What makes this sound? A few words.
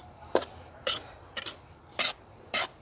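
spatula stirring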